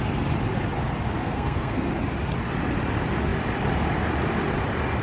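Steady outdoor street background noise: an even low rumble and hiss, with no single event standing out.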